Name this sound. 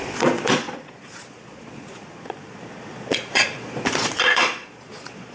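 plastic packaging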